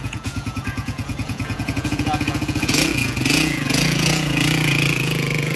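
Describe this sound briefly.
Small street motorcycle engine running with a fast, even pulse.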